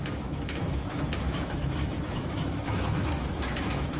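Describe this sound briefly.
Narrow-gauge steam train running, a steady rumble with irregular clicks from the wheels on the track.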